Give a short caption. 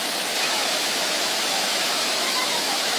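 Steady rush of a waterfall pouring over rocks, an even wash of water noise that does not let up, with faint voices of people heard under it now and then.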